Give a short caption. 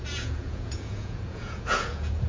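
A small metal two-stroke chainsaw piston and cylinder being handled and turned over in the hands, giving light scattered clicks, scrapes and rubbing. A faint steady low hum lies underneath.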